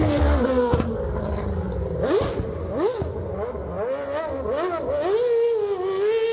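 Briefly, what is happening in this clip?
Rally car engine revving hard.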